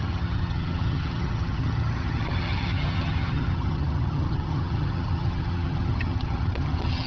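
Diesel truck engine running steadily, a low drone heard from inside the cab, with a few faint clicks near the end.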